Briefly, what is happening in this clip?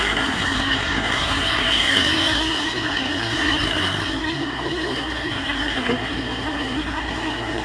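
JCB tracked excavator's diesel engine running steadily.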